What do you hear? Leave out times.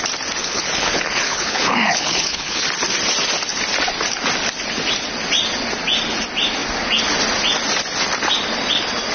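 A steady, high insect drone over forest ambience.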